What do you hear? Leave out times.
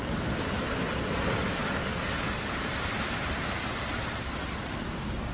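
Strong wind blowing over a rough sea: a steady rushing of wind and surf.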